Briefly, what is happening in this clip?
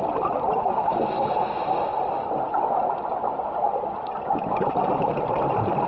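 Underwater sound picked up through a dive camera's housing: a steady rush and gurgle of water and bubbles.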